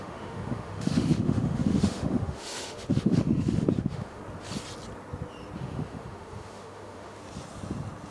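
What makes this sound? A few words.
wind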